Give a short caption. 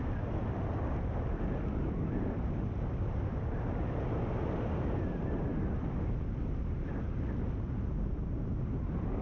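Wind rushing over the camera microphone while paragliding in flight: a loud, steady, rumbling buffet.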